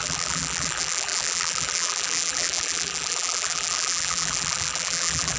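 Large waterfall pouring into a rock pool: a steady, unbroken rushing hiss.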